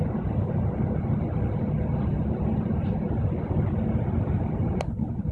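Steady low rumble of a moving double-decker bus, engine and road noise heard from inside the bus, with one brief sharp click near the end.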